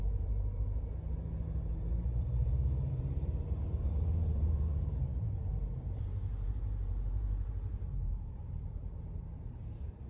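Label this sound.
pickup truck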